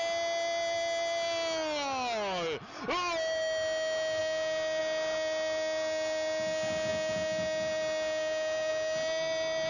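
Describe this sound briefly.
Radio football commentator's drawn-out goal cry: two long held "gooool" shouts on one steady pitch.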